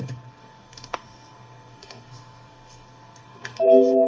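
A few sparse computer mouse clicks, then near the end a steady low-pitched tone held for about a second, the loudest sound here.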